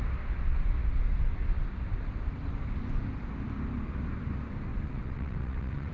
Zhiben, Taitung City - Environmental sounds
Traffic Sound, Town, Plaza in front of the temple, Environmental sounds, Binaural recordings, Zoom H4n+ Soundman OKM II ( SoundMap20140117- 3)
Taitung County, Taiwan